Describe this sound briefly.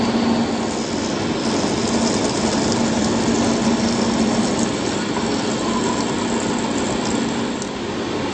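Vertical milling machine running.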